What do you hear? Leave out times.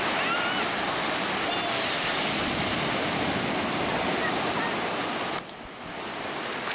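Sea surf breaking and washing up the beach, a loud steady rush that swells with each wave.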